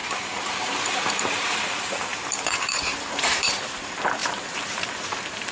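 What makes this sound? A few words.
boiling broth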